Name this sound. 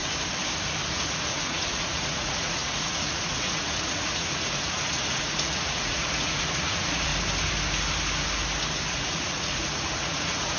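hiss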